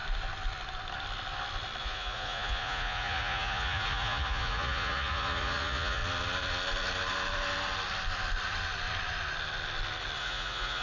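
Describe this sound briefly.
Small moped engine of a punnvõrr race bike running hard, its pitch rising and falling again and again as the rider throttles on and off, with wind buffeting the helmet-mounted microphone.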